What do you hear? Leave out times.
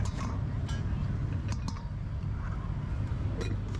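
Steady low rumble of road traffic, with scattered sharp clinks and scrapes of a metal utensil against a wooden chopping block and a stainless steel mixing bowl as chopped beef and green chilies are stirred.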